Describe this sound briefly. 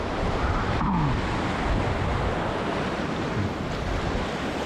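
Ocean surf washing against the boulders of a rock jetty, with wind on the microphone.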